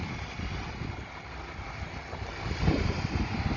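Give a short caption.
Wind buffeting a phone microphone while riding a bicycle over pavement, with tyre rumble and irregular small knocks from the ride.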